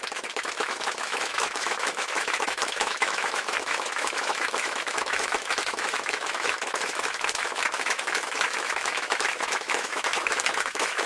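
Audience applause: many people clapping steadily, dying away at the very end.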